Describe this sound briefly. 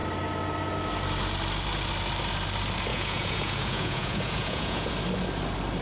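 Tractor-driven vertical tub mixer wagon running, with hay spinning in the tub and a steady engine and drive hum.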